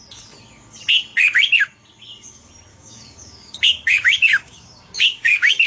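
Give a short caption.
Red-whiskered bulbul singing.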